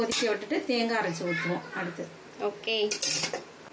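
A metal ladle scraping and clanking against a stainless steel pot while stirring thick mutton curry, with a sharp clank about a third of a second in.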